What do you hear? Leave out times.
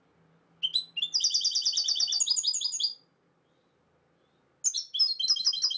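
European goldfinch singing.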